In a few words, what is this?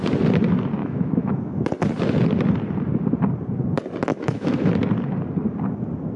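fireworks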